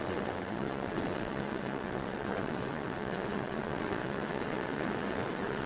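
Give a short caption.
Steady cabin noise of a car cruising along a highway, tyres and engine running at an even speed, with a low steady hum, heard from inside the car.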